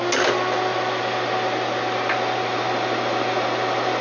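HP 8672A signal generator just switched on: its hum rises in pitch as it comes up to speed and levels off into a steady drone, like a cooling fan spinning up. A loud sharp click comes about a third of a second in, and a faint click a little after two seconds.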